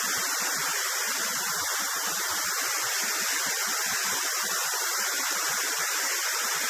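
Steady rushing airflow over a camera mounted outside a light aircraft in flight, heard as an even hiss with no clear engine note.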